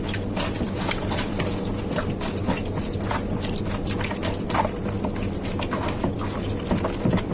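Hand squeezing soft margarine through oil, egg yolk and seeds in a plastic bowl: faint, irregular wet squelches and little clicks.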